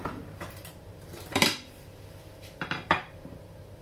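Ceramic kitchenware clinking and knocking as a silicone basting brush is handled and laid down on a small plate: a few sharp knocks, the loudest just under one and a half seconds in, then two close together about two and a half seconds in, over a steady low hum.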